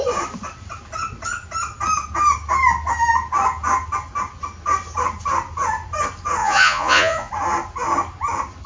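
Young puppy whimpering faintly in a quick run of short high-pitched cries, a few each second, with a louder cry about seven seconds in.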